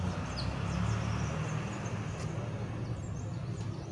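Outdoor ambience: small birds chirping in short bursts over a steady low hum.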